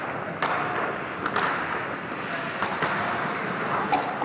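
Ice hockey play: a steady scrape of skates on the ice, broken by several sharp clacks of sticks and puck, the loudest about four seconds in.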